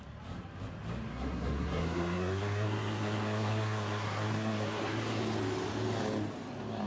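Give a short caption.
Semi truck's diesel engine coming closer and passing close by. It rises in pitch and loudness as the truck accelerates.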